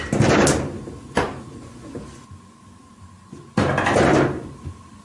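Wood-framed glass sliding door rattling and knocking in its track as a cat paws at it: two longer rattles, one just after the start and one about three and a half seconds in, with a short sharp knock between them.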